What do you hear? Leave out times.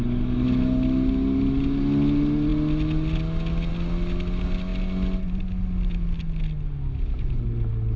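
Volkswagen Golf R's turbocharged four-cylinder engine heard from inside the cabin while it is driven hard on a race track.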